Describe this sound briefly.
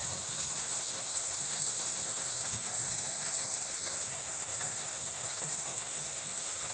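Water from a village irrigation outlet falling to the ground, a steady rushing hiss.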